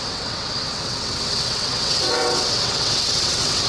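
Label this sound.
train horn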